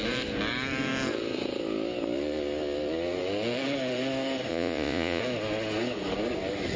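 1977 SWM 250RS single-cylinder two-stroke motocross engine running hard under race load, heard from on the bike. Its pitch rises and falls as the throttle is worked through the corners, with a quick climb in revs about half a second in.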